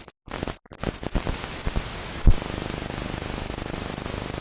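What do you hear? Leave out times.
Steady hiss of a blank film soundtrack, broken by several brief dropouts and two loud pops.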